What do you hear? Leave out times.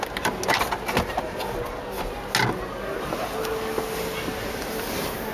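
Background voices murmuring in a large room.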